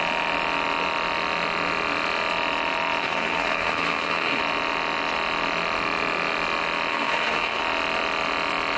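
A steady, unchanging hum with many fixed tones and no distinct events.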